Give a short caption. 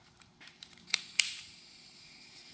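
Handling noise from soldering work on wiring.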